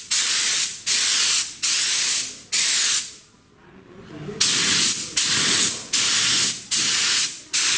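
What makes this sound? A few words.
spray gun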